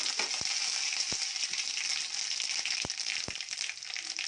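Cumin, mustard seeds, chana dal and urad dal sizzling in hot oil in a kadai, a steady hiss with scattered crackles and a few sharper pops as the tempering fries.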